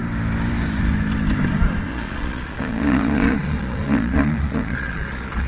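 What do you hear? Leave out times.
Engines revving up and down repeatedly.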